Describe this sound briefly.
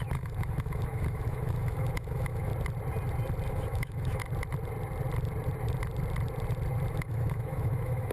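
Wind rushing over the microphone of a camera riding on a road bicycle at speed: a steady, loud low rumble with a hissing haze above it.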